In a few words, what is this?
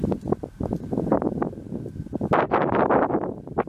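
wind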